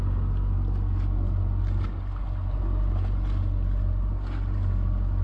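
A small shrimp trawl boat's motor running steadily with a low drone, a few light knocks over it.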